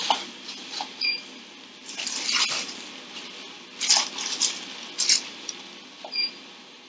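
Wooden stir stick scraping and clicking against the sides of a plastic cup while stirring glue, in irregular strokes.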